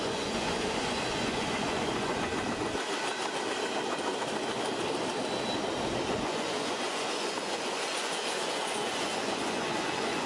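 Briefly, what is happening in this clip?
Covered hopper cars of a grain train rolling past, a steady sound of steel wheels running on the rails.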